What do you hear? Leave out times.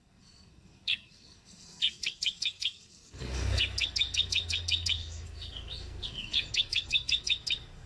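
Bar-winged prinia (ciblek) singing.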